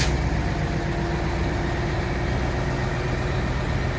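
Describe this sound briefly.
Wirtgen W1900 cold milling machine's diesel engine idling steadily.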